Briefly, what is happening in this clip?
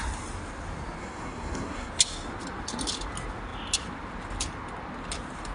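Box cutter slitting the packing tape on a cardboard shipping box: irregular short scrapes and clicks of the blade on tape and cardboard, over a low steady hum.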